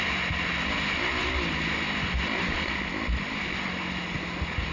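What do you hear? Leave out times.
Motocross dirt bike engine revving up and falling back again and again as it is ridden around a dirt track, with knocks and wind buffeting on the helmet-mounted microphone.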